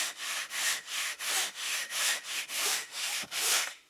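Hand saw cutting through a birch log set upright in the ground, about three steady back-and-forth strokes a second, cutting the log down to height.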